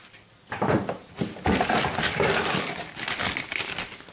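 Crinkling and rustling of cardboard packaging and a cable being handled as accessories are taken out of a camera box, starting about a second in, with many small clicks, and dying down near the end.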